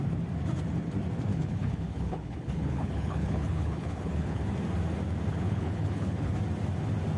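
Volkswagen 1200 cc air-cooled flat-four engine running steadily under load as the car climbs a hill, heard from inside the cabin, with a brief dip in level about two seconds in.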